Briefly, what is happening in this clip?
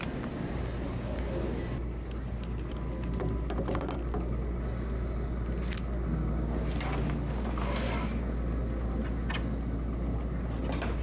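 Coin laundromat machines running: a steady low hum from the rows of washers and dryers, with scattered clicks and clanks.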